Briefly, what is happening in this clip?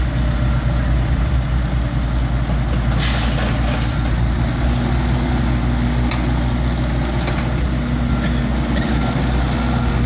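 Heavy diesel construction machinery running steadily.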